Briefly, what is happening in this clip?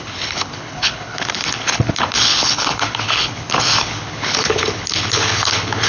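A sheet of lined notebook paper being folded by hand into a paper airplane: irregular rustling and crinkling, with short crisp crackles as the folds are pressed flat.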